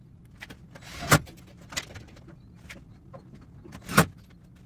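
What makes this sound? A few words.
sheet metal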